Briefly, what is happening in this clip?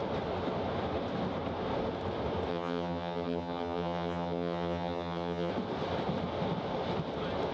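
A 1920s CPH 'Tin Hare' diesel railmotor running steadily along the line: a constant mix of engine drone and wheels on the rails, with a few faint clicks.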